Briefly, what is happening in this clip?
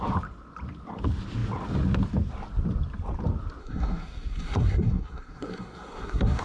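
Water splashing against the hull of a Hobie Mirage Pro Angler 14 pedal kayak under way, with wind buffeting the microphone. Uneven knocks run through it.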